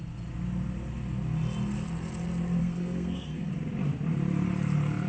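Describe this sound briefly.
A motor engine running with a low hum that slowly grows louder.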